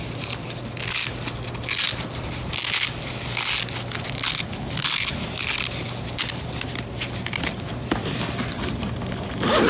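Unpacking a portable power station and its fabric carry bag: about nine short, sharp ripping strokes in quick succession, then a softer rustle near the end.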